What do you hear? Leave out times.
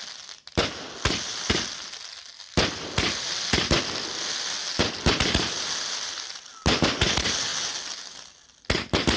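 Fireworks firing in rapid volleys: a dense string of sharp bangs and crackle with hiss, broken by a few brief pauses between volleys.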